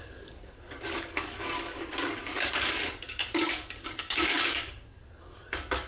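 Burnt copper wire handled in a plastic pitcher of vinegar and salt solution: small clicks and rustles of the wire against the plastic, a louder scraping sound just before four and a half seconds in, then a quick run of clicks near the end.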